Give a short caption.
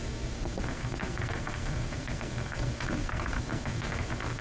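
Typing on a computer keyboard.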